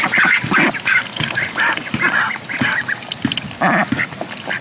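Young ducks calling: a quick run of short calls in the first second, then scattered calls, with one louder call about four seconds in.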